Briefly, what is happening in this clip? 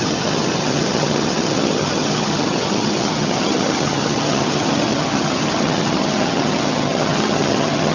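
Bus engine hum and heavy rain inside a moving bus.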